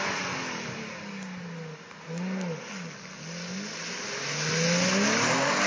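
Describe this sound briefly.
Infiniti G35 coupe's V6 engine revving up and down over and over as the car slides in circles on wet pavement, each surge of revs joined by the hiss of the rear tyres spinning through water.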